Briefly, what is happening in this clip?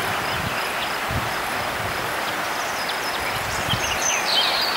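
Wild birds chirping and singing in short scattered phrases over a steady outdoor background hiss.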